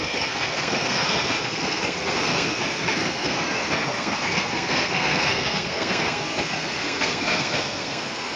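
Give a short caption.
A train passing over a railway bridge, a loud, steady noise of wheels running on the rails.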